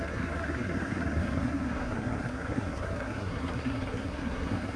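Golf cart driving along a gravel drive, its motor giving a steady hum over a low rumble.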